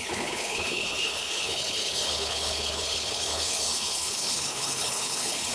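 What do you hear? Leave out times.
Electric power saw cutting a long timber plank.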